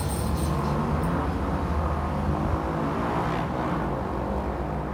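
Passenger train running away round a curve over the station tracks, a steady wheel rumble that swells briefly midway and then slowly fades. A thin, high metallic squeal stops about half a second in.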